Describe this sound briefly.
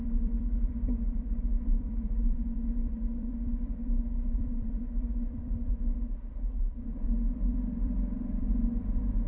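A Fiat 1200 Spyder's four-cylinder engine running steadily while the car drives, heard from a camera on the bonnet over a strong low rumble.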